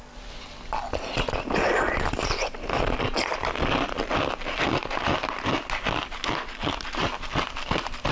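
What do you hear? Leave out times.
Close-miked crunching and chewing, dense crackly bites and wet mouth sounds, as purple ball-shaped ice pops are bitten and eaten.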